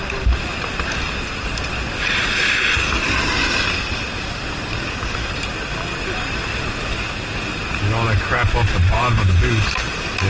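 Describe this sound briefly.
Skis, ski boots and bindings knocking and clicking on packed snow as skiers step into their bindings.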